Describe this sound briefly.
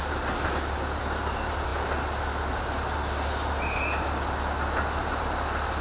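Diesel railcar's engine idling steadily while the train stands at the platform, a constant low hum.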